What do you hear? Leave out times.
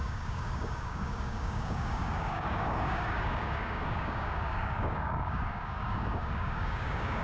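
Continuous wind rush on the microphone of a camera moving with a cyclist along a highway, with the tyre and engine noise of passing cars swelling and fading several times.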